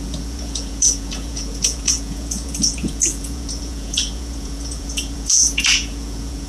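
Water poured in a thin stream from a glass carafe into a plastic tray, heard as a scattered run of small splashes and ticks, the loudest a pair near the end.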